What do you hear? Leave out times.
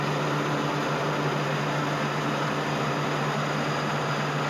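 Machinery of an automatic atta (wheat flour) plant running: a loud, steady mechanical hum with a constant low drone.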